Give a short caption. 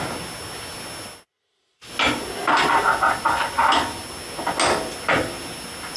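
Metal lathe running steadily with a drill bit in the tailstock boring into the spinning part.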